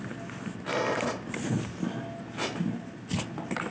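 A short, noisy breath through the nose into the microphone about a second in, then a few sharp clicks from the computer's mouse and keyboard near the end.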